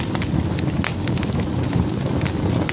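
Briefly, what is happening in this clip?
Burning firewood in a campfire crackling: a steady low rumble with sharp pops and snaps at irregular intervals.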